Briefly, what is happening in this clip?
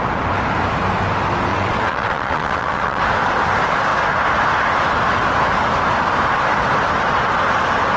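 Steady hum of idling vehicle engines and road noise, stepping abruptly up or down in level a few times.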